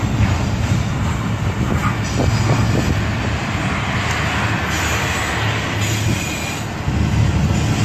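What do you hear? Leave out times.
Double-stack intermodal freight train rolling past: a steady rumble of loaded well cars on the rails, with wheel squeal now and then.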